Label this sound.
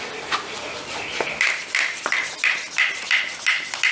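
hand pump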